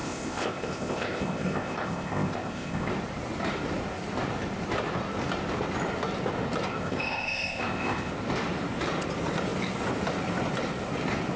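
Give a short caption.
GWR steam tank locomotive working at low speed.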